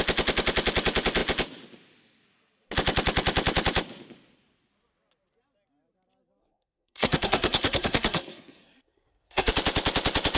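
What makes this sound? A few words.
machine gun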